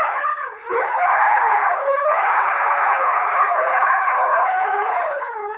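Husky howling in long, wavering howls that rise and fall in pitch, with short breaks about a second in and again near the end.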